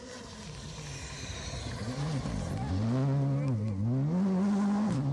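Rally car on a gravel stage approaching and passing close by at speed, its engine revs rising and dropping several times through gear changes. It is loudest about three to five seconds in, with short crackles as it goes by, and the sound cuts off abruptly near the end.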